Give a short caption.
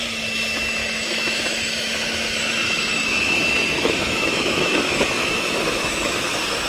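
E-flite F-16 Thunderbird's 70 mm electric ducted fan whining as the jet taxis. The pitch swoops up and down with several short throttle blips.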